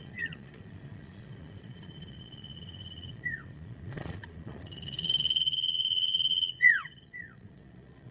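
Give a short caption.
A caged sirtu songbird singing.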